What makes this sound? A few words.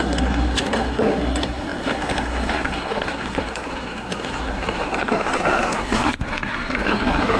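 mountain bike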